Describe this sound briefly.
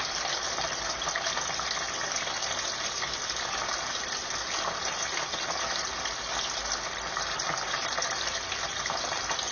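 Water gushing steadily into the tub of a Brastemp Ative 11 kg top-load washing machine as it fills, heard directly through the open lid.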